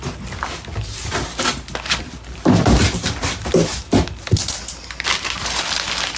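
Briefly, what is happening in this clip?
Bubble wrap and cardboard packing being handled as a heavy, bubble-wrapped receiver is worked out of its shipping box: crinkling and rustling broken by several sharp knocks.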